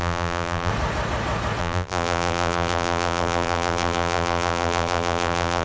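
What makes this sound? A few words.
diesel locomotive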